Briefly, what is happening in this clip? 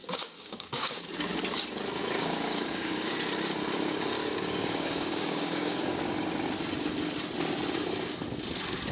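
A cinder-block vibro-press: a run of sharp metal knocks.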